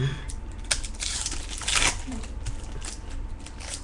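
Trading-card pack wrappers crinkling and tearing as packs are opened, with cards being handled: a few short rustles, the loudest about two seconds in.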